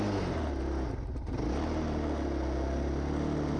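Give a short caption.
A motor vehicle's engine running loud and close.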